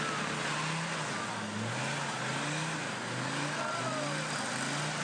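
Land Rover Defender's engine revving up and down as the 4x4 claws its way up a steep, muddy slope, the pitch rising and falling again and again under heavy load.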